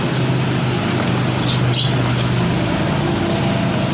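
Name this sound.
background hum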